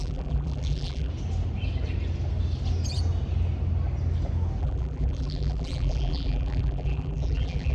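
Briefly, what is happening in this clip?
Birds chirping: many short, high chirps scattered irregularly, over a steady low hum.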